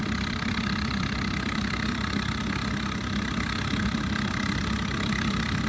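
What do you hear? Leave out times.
Swaraj 855 tractor's three-cylinder diesel engine running steadily under load while it drives a PTO fan that sprays wet mud, growing gradually louder as the tractor comes closer.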